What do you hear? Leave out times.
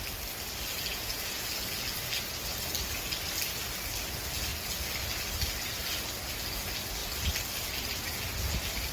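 Steady rain falling during a night thunderstorm, with scattered drops ticking sharply on a nearby surface.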